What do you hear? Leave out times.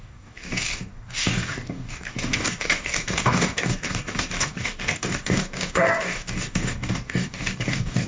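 Thick cake batter squelching and slapping against a plastic bowl as it is mixed by hand, in rapid irregular squishes that pause now and then.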